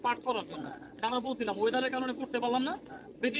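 A man talking, with domestic pigeons cooing in the background.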